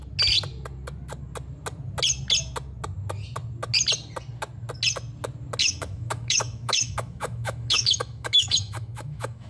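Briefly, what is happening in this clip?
Lovebird calling: sharp, high chirps repeated in quick runs.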